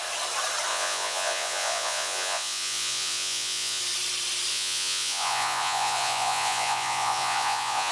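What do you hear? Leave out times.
Plasma cutter torch on a CNC plasma table hissing steadily as it cuts quarter-inch steel plate, with a low hum beneath.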